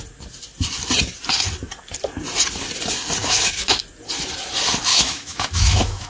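Cardboard baseball cards being handled and slid one behind another in the hands: soft papery rustles with scattered faint clicks as the card edges catch.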